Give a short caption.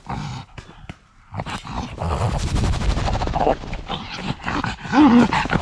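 A pug running over leaf litter, heard close up from a camera on its harness: its snorting breath over rustling leaves and knocks of the bouncing mount.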